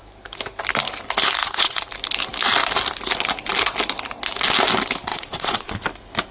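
Foil trading-card pack wrapper crinkling and tearing in a run of crackles, with two louder bursts about two and a half and four and a half seconds in.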